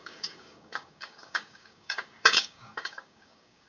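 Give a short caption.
Small screwdriver and fingers working a circuit board out of an LRS R8500 restaurant pager's plastic housing: irregular sharp clicks and taps of plastic and metal.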